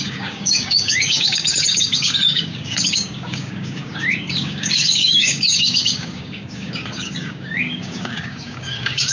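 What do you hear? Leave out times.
A flock of aviary parrots chirping and chattering without pause.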